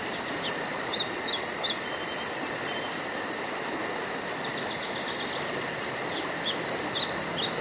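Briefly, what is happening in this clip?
Insects trilling in a steady, high, unbroken drone.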